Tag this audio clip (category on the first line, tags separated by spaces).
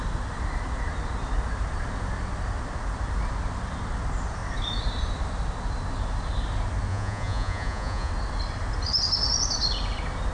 Soundscapes > Nature
alice-holt-forest meadow nature phenological-recording